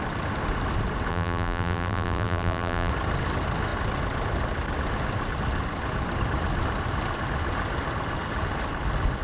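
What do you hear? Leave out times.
Vintage Massey Ferguson tractor engine running steadily while pulling a plough.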